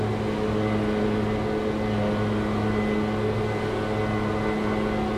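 Lawn mower engine running steadily, a constant hum at one pitch.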